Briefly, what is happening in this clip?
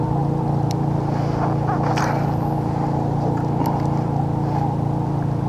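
A boat motor running at a steady low hum.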